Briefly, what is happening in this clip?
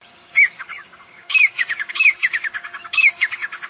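Grey francolin (teetar) calling.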